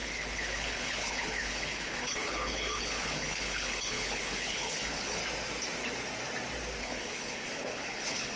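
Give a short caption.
Potato slices sizzling as they deep-fry in hot oil.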